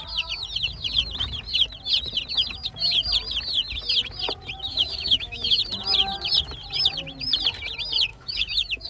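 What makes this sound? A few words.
chick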